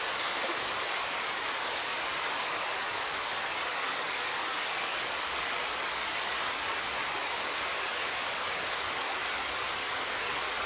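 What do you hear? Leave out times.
Steady rush of flowing river water over a rocky bed.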